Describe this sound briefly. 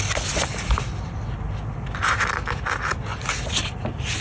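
Pages of a printed art book being turned and handled by hand: light taps and clicks.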